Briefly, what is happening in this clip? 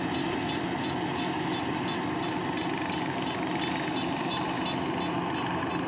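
Kubota combine harvester running at work cutting and threshing rice: a steady diesel engine and machinery drone.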